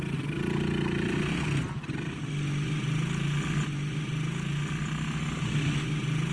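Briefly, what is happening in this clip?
Engines of two KXD 125 cc quad bikes, small single-cylinder four-stroke units, running steadily as the ATVs ride over rough dirt.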